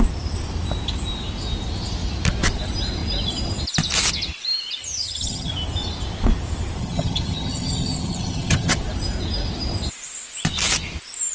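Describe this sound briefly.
Small clicks and taps of plastic parts as the cultivator attachment is fitted to a toy tractor.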